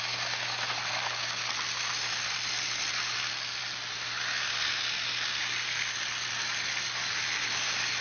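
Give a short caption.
Battery-powered toy train's small electric motor whirring steadily, with a constant hiss over it.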